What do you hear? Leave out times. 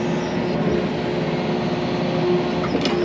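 Yanmar mini excavator's diesel engine and hydraulics running under load, heard from the cab, with a steady whine as the arm packs dirt with a compaction-wheel attachment.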